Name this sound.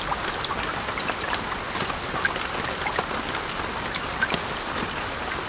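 water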